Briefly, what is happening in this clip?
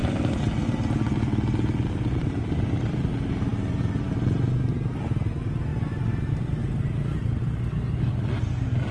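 Motorcycle engine running.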